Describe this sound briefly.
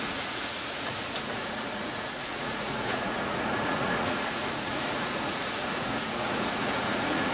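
A small-bag aseptic filler runs with a steady hissing machine noise and a faint low hum. The highest part of the hiss briefly drops out a few times.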